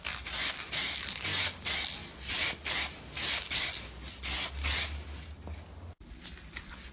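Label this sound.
spray paint can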